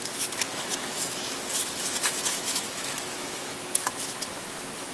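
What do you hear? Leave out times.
Printed copy paper being creased and pinched by hand in origami folding.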